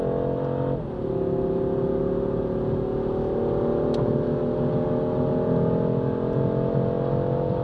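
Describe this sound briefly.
BMW car engine heard from inside the cabin under hard acceleration.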